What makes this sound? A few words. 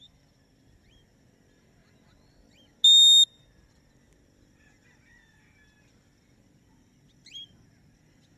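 whistle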